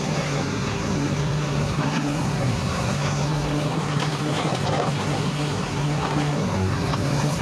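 Diesel engine of a JCB backhoe loader running steadily as it digs, with a few faint clicks and knocks.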